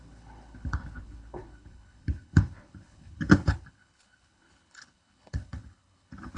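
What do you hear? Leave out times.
Pliers clicking and knocking on the small geared motor's sheet-metal casing and the plastic turntable base as the casing is bent to hold the top cover: a scatter of sharp, irregular taps.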